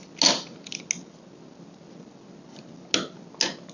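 Plastic Lego bricks clicking as pieces are handled and pressed onto a small train engine: a few separate short clicks, two of them close together near the end.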